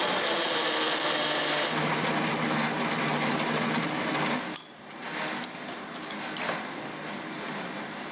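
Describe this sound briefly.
A small power tool abrading a part for the rotor blade root reinforcement, with a steady motor hum under a dense scraping noise.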